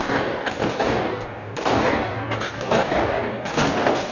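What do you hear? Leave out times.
Aerial fireworks going off in rapid succession.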